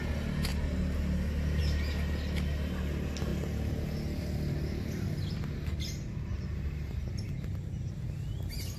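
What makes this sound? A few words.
engine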